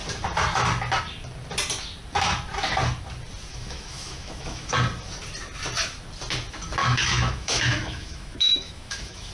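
Scattered light clicks, knocks and rustles of hands handling fire-alarm devices and their wiring on the floor, with one brief high beep near the end.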